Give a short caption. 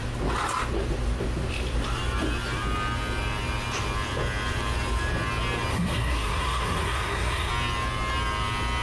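A few sharp clicks.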